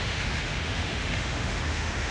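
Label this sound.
rain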